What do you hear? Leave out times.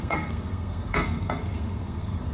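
Dishes and bones clinking on plates as food is handled by hand at a meal. There are a few scattered sharp clicks.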